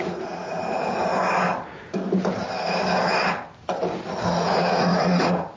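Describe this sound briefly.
Veritas flat-bottom spokeshave shaving a wooden bench leg on a very light cut, a dry scraping swish with each pass.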